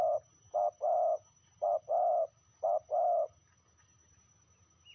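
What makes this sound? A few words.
dove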